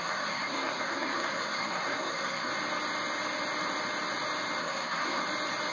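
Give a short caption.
Bee vacuum's motor running steadily, drawing air through the hose to suck a honey bee swarm off a tree branch: an even rushing with a faint constant whine.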